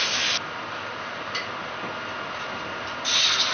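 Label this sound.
spray can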